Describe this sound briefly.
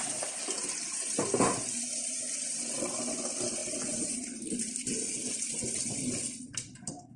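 Kitchen tap running in a steady stream into a stainless-steel sink while beef is rinsed beside it.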